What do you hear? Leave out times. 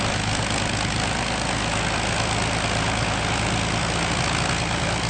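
Avro Lancaster's Rolls-Royce Merlin V12 piston engines running on the ground just after start-up, a deep steady engine note that shifts in pitch a few times.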